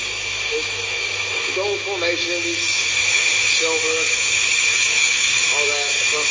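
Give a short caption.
A steady, loud hiss runs throughout, with indistinct voices talking off and on through the first two-thirds or so.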